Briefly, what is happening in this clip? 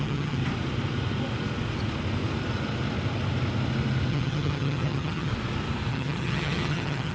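Ford F-150 pickup's V8 engine running at low speed, rumbling steadily as it creeps forward pulling a fifth-wheel trailer.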